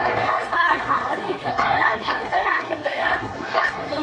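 A girl's voice speaking, overlapped by the chatter of other voices.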